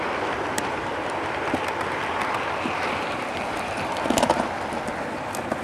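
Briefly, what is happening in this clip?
HO-scale model freight train rolling along the track, its wheels making a steady rushing rumble that slowly fades as the caboose draws away.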